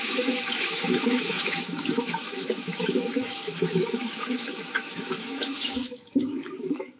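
Tap water running into a sink as hands are rinsed under it; the water stops about six seconds in, followed by a brief knock.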